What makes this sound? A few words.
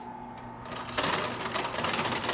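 grinder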